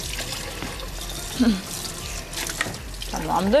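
A kitchen knife cutting through layered yufka and puff pastry in a metal baking tray: a soft, rough scraping hiss with small crackles. A few murmured words come in near the end.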